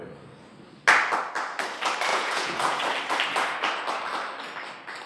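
Audience clapping: a burst of applause starts suddenly about half a second in, then thins out and dies away near the end.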